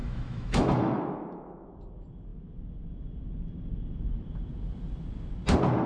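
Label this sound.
gunshot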